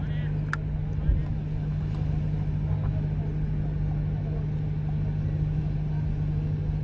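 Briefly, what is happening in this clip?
A steady low hum with a low rumble under it, unchanging throughout.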